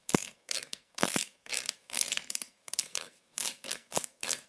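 Scissor tip scraping out the inside of a plastic mechanical-pencil barrel, a quick run of short rasping scrapes a couple of times a second, widening the bore because the peg fits too tightly.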